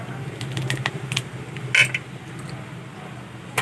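A steel ladle stirring thick rice kheer in a metal pot: a few short clicks and scrapes of the ladle against the pot, the loudest a little past one and a half seconds in, over a steady low hum.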